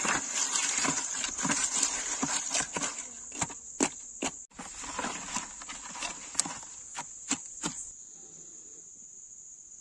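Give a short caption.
Crickets chirring steadily and high-pitched, with scattered sharp clicks and knocks as eggs and plastic containers are handled in a bucket.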